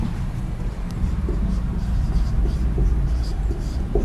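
Marker pen writing on a whiteboard: a series of short pen strokes starting about a second in, over a steady low hum.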